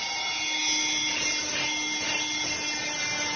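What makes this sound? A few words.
power tool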